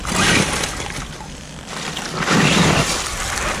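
RC short course truck fitted with tyre chains driving through muddy puddles, splashing in two loud bursts, about a second in and again after two and a half seconds.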